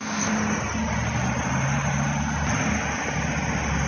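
Outdoor background noise with a steady low engine hum that sets in about a second in, after a brief dropout at the very start.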